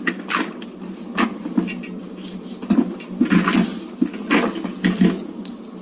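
Irregular soft knocks and rustles of washcloths, towels and bedding being handled while a leg is washed and dried in bed, the loudest about three and four seconds in.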